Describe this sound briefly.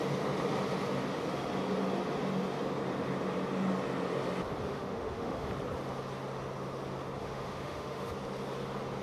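Outboard motors of boats running at speed, a steady engine drone over the rush of wake water and wind.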